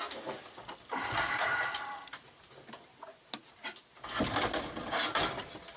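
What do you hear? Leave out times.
Workbench handling noises as heavy equipment is moved about: irregular knocks, clunks and scraping.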